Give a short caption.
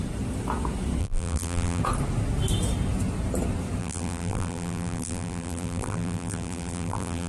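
Small pieces of apple dropped one by one into a stainless steel dog bowl, making faint, sharp clicks at irregular spacing, about a dozen in all.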